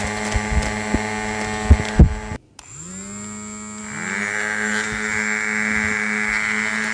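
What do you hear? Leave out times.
Small battery-powered handheld fan motors running with a steady whine.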